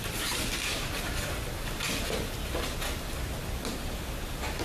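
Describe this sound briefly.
A cardboard template being pushed and worked into a rust hole in a car's sheet-metal body, giving faint scattered scrapes, rustles and light knocks.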